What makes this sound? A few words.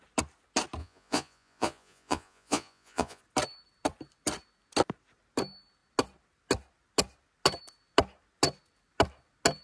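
hatchet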